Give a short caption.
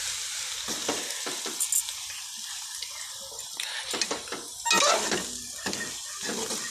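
Spoon stirring and scraping a chicken and moringa mixture frying in a metal pan.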